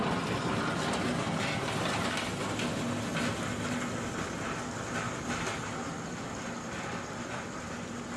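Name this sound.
hydraulic pump motor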